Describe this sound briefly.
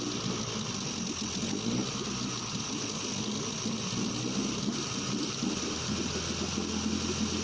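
Suzuki DT9.9 two-cylinder two-stroke outboard motor running in a test barrel.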